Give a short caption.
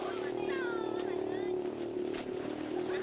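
A splash as a child jumps into an irrigation canal, with children's high shouts and calls, over a steady motor drone.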